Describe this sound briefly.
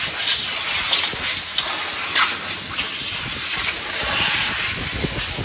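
Compressed-air blow gun hissing steadily as it blasts across the open mould of a rubber vulcanizing press, clearing the mould.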